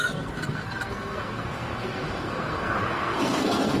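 Motorcycle riding along a road, heard as a steady rush of engine, wind and road noise that gets louder and rougher about three and a half seconds in.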